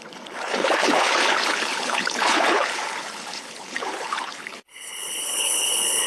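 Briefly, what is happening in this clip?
Small waves washing on a pebble lakeshore in several swells.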